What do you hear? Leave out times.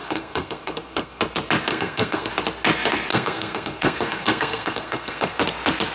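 Scattered hand-clapping from an audience.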